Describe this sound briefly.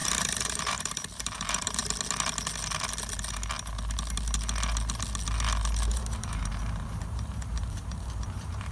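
Wilesco model steam tractor's small steam engine running fast, a rapid chuffing with hissing steam and light metallic rattle.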